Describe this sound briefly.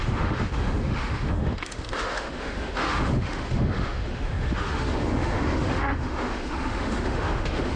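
Wind buffeting the microphone of a mountain biker riding downhill, a steady loud rumble with the tyres on dirt and frequent knocks and rattles of the bike over rough ground.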